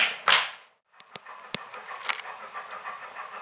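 Two short breathy rushes of noise, one after the other, then a brief drop-out and a few light, scattered clicks: handling noise and breath close to the camera as it is moved and reset.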